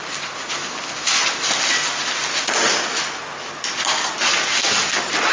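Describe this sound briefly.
Handling noise from a VinGardeValise wine suitcase's padded interior and straps as bottles are strapped in: fabric rustling.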